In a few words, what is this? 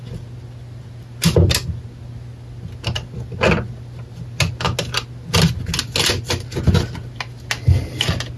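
recoil starter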